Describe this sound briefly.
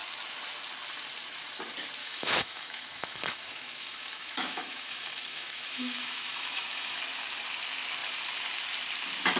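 Churro dough sizzling and bubbling as it fries in hot oil.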